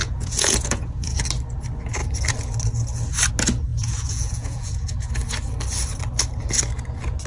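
Foil Pokémon booster pack wrapper crinkling and cards sliding as a pack is emptied: a string of light rustles and clicks over a low steady hum.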